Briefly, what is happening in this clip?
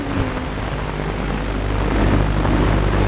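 Racing quadcopter's brushless motors and propellers running under a steady electrical hum.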